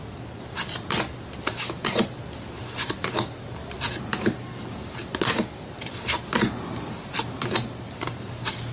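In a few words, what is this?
playing cards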